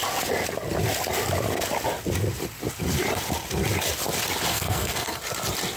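Rottweilers play-growling at close range while tussling over a stick, with twigs and dry leaves crackling under their feet.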